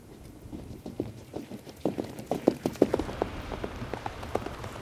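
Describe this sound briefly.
Hoofbeats of a ridden Icelandic horse moving over sand.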